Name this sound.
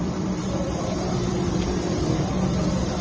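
machinery hum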